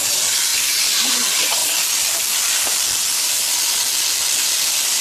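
Raw ground pork sizzling in a hot frying pan with no oil, a loud, steady hiss as its fat begins to render out.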